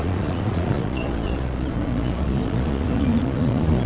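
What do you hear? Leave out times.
Seaside ambience: surf washing over a rocky shoreline under a steady hiss, with the low hum of road traffic.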